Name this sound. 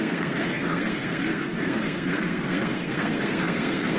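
motocross bikes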